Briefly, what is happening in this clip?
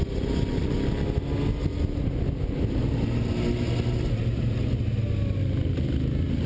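Motorcycle engine heard from on the bike, with a steady rush of wind on the microphone.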